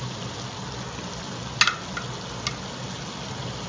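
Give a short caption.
Chicken pieces and sliced onions frying in a pot with a steady sizzle, broken by occasional sharp knocks of a utensil against the pot.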